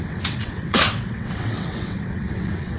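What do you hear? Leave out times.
Light, irregular clicks and taps, some in quick little clusters, from fingers handling small pieces of paper and foam tape on a glass craft mat.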